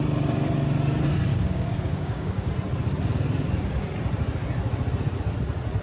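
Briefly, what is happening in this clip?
Road traffic dominated by small motorcycle engines running, their pitch rising and falling.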